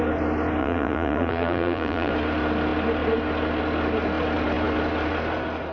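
An engine running steadily at a constant speed, most likely the crane's engine lifting the wrecked car on straps, with a steady low hum under it.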